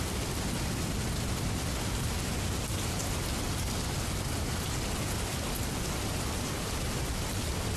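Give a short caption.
Steady rain falling, an even dense patter with scattered sharper drop ticks.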